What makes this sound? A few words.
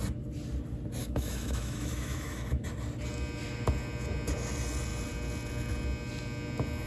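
drawing on paper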